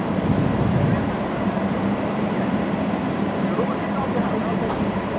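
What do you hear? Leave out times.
Steady low engine noise from idling military armoured vehicles, with indistinct voices in the background.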